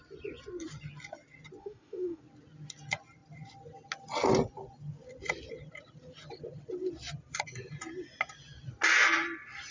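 A kitchen knife cutting claw tips off raw chicken feet on a wooden chopping board: scattered sharp clicks, with louder knocks about four seconds in and near the end. Doves coo in the background.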